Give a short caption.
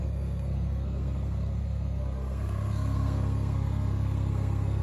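Vermeer tracked mini skid steer's engine running steadily.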